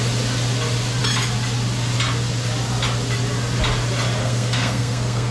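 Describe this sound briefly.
Food sizzling on a hot griddle as a cook works it.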